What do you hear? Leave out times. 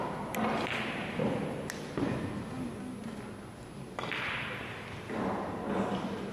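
Carom billiard balls in play.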